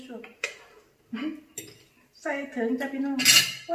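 A metal ladle clinking and scraping against a cooking pot as soup is served out, with a few sharp clinks.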